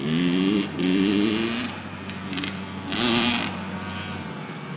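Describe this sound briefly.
Motocross dirt bike engines revving hard in repeated surges.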